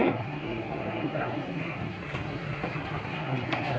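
Cattle-market background of men's voices calling, with a short loud call just at the start, over a steady low engine hum.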